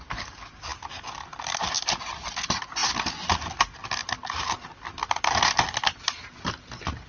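Stiff clear plastic packaging crackling and clicking as it is handled, with scraping against a cardboard box and a small diecast model car being worked out of its moulded plastic tray. The handling is busiest through the middle, a quick run of small clicks and crinkles.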